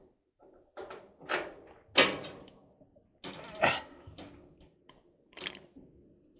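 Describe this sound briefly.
Knocks and thunks from a clothes dryer's metal door being worked and shifted on its cabinet to seat it, since the door clip is broken: a string of separate hits.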